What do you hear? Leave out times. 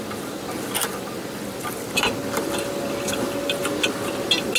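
Irregular metallic clicks and clinks from a screw-type brake caliper piston wind-back tool being turned by hand, winding the rear caliper piston back into its bore.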